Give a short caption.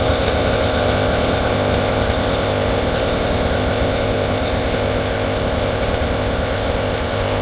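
Compact twin-tub portable washing machine running a very loud, unbalanced spin, thrown off balance by a cup and a detergent cap inside.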